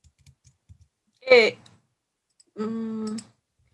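A person's brief wordless sounds over a video-call line: a short, loud vocal sound falling in pitch about one and a half seconds in, then a steady held 'mmm'-like hum near the end. A few faint clicks come in the first second.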